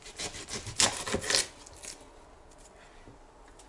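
Fillet knife sawing crosswise through a pike fillet with the scales left on the skin, the blade scraping on a wooden cutting board: a few short rasping strokes in the first two seconds, loudest about a second in, then quieter.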